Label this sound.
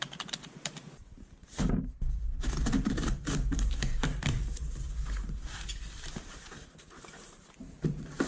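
keyboard, cardboard box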